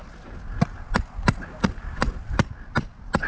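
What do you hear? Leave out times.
Husky sledgehammer striking a metal stake pin being driven into hard ground.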